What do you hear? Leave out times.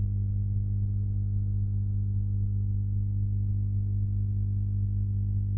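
Steady low electrical mains hum with a stack of evenly spaced overtones.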